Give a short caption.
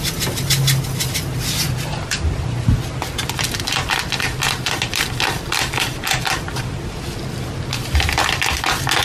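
A metal spoon stirring and clinking against a bowl in several runs of rapid clicks while a sauce is mixed.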